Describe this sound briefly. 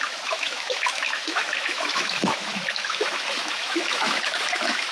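Small, shallow creek trickling and babbling over rocks.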